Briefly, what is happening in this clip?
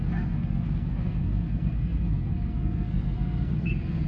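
Off-road trial vehicles' engines running with a steady, loud, low rumble. A dog barks a few times over the engine noise.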